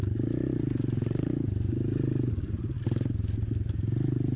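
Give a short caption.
Apollo RFZ 125cc pit bike's single-cylinder four-stroke engine revving up and down as it is ridden over a rough dirt trail, with knocks and rattles from the bike.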